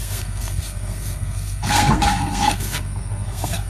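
Metal hardware on a center-pivot irrigation tower being worked by hand: a brief scraping rub with a short squeak about two seconds in, over a steady low hum.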